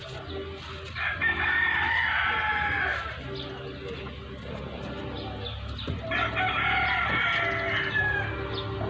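A rooster crowing twice, once about a second in and again about six seconds in, over a steady low hum.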